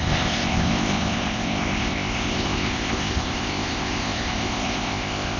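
Sawmill machinery running steadily, driven by an engine, with a fast, even low throb under a constant mechanical hiss.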